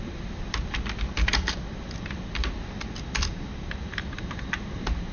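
Typing on a computer keyboard: faint, irregular key clicks, with a quick run of several keystrokes near the end.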